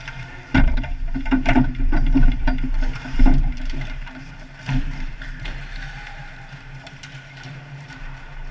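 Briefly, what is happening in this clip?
Ice hockey play right at the net.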